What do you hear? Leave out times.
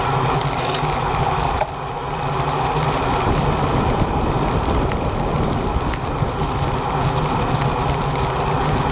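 Steady wind rushing over a bike-mounted camera's microphone while riding at racing speed in a pack of road bicycles, with the tyres running on tarmac.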